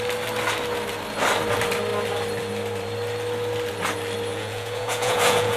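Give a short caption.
Upright vacuum cleaner running steadily on a shag rug, with repeated bursts of rattling and crunching as plastic bottle caps are sucked up and clatter through the machine.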